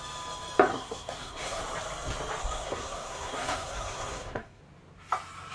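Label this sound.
robot motor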